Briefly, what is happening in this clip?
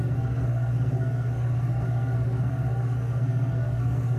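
Steady low machine hum, such as a lab ventilation fan, with a stack of steady higher tones above it and no change throughout. The fizzing of the pennies in the acid is not heard apart from it.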